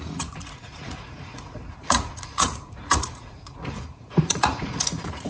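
Irregular sharp clicks and light knocks, the loudest a little over one and a half seconds in, as a silicone coolant boot carrying a metal T-bolt clamp is pushed and worked by hand onto a radiator inlet neck.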